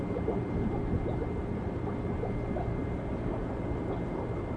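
Steady bubbling and trickling of aquarium water from the tanks' filtration, with a faint, steady high tone underneath.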